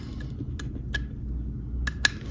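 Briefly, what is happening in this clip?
Light, scattered clicks and taps of a precision screwdriver working small screws out of a plastic extruder housing, with small parts handled in between.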